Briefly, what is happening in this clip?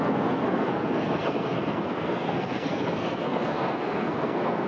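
Boeing 737-800's CFM56 jet engines running at taxi idle as the airliner rolls past: a steady, even rush of engine noise.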